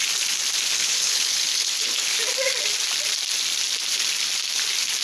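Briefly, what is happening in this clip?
Steady rain falling on leafy trees and the ground: an even hiss with a fine patter of drops.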